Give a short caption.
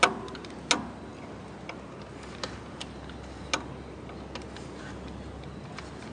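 Sharp metal clicks and taps of hand tools on the fuel pump's mounting bolts of a Cummins NHRS diesel engine, coming singly and at irregular intervals.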